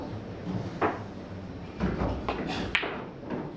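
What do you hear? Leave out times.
A pool shot on a billiard table.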